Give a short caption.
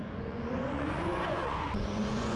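Toyota Supra MK4's turbocharged 2JZ straight-six accelerating past.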